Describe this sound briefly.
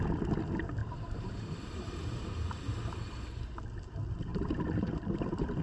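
Scuba diver breathing through a regulator underwater.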